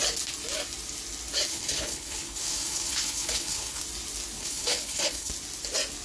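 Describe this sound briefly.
Sliced onion and garlic sizzling in oil in a wok, with a metal spoon scraping and tapping the pan again and again as it stirs.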